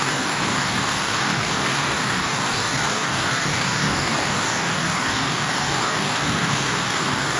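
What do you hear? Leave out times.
Heavy wind-driven rain pouring down in a storm, a loud steady hiss that does not let up.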